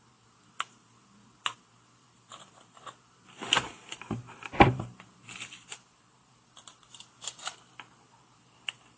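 Metal pliers being handled on a wooden table: scattered light clicks and knocks, with a short cluster of louder knocks about four to five seconds in.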